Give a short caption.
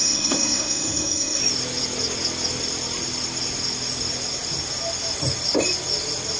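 A steady, high chirring chorus of night insects.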